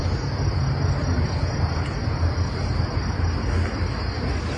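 A steady, unbroken high insect chorus, crickets or cicadas, over a low steady rumble, with a faint tick near the end.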